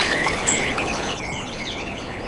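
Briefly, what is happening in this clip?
Small birds chirping.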